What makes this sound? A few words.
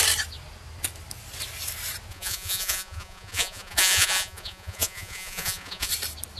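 wood rasping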